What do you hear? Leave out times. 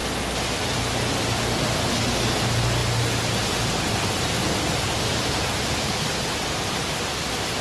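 Thunderstorm: steady rain hissing.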